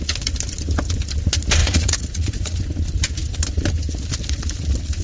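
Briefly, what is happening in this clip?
Fire crackling: irregular sharp pops and snaps over a low steady rumble.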